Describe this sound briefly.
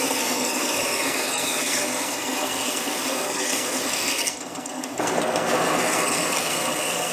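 Bandsaw running and ripping lengthwise through a round log with the bark still on, the blade cutting a flat along its side. The cutting noise is steady.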